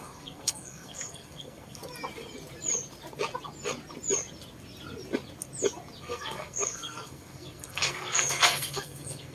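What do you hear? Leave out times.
Close-up eating sounds of noodles, octopus and lettuce being chewed and slurped, with wet mouth clicks and smacks, while short high chirps sound now and then in the background.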